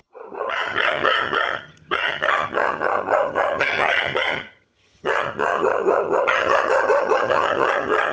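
Small dogs barking rapidly and nonstop in three long bouts, with short breaks about one and a half and four and a half seconds in.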